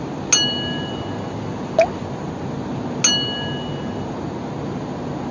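Steady hum of distant city traffic, broken by two ringing metallic clangs about two and a half seconds apart, with a short knock between them.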